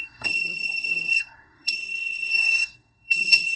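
SkyRC BD250 LiPo discharger's buzzer sounding a repeated high-pitched alarm: the tail of one beep, then three more of about a second each with half-second gaps. It is the end-of-discharge signal: the four-cell pack is already down to the set voltage, so the unit reports done at once.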